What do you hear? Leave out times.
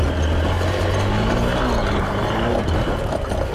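Single-cylinder Hero motorcycle engine running under throttle while riding over rough grassy ground.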